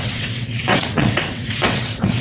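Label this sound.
iron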